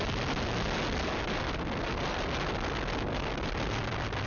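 Loud wind buffeting a phone's microphone from a moving car, with the car's low road rumble underneath.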